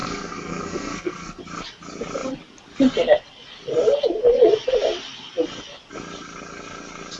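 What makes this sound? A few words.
airbrush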